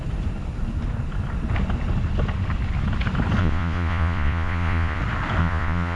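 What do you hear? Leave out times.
Wind buffeting the microphone while a loaded bikepacking bike rides along a trail, with the tyres rolling and scattered clicks and rattles from bumps.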